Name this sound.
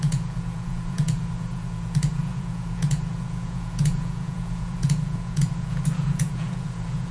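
computer mouse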